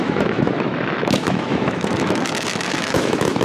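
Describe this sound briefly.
Aerial fireworks shells in a large display: a continuous barrage of bangs and crackling bursts.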